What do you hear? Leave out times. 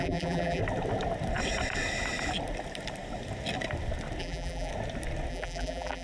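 Underwater sound heard through a camera housing: a scuba diver's regulator breathing.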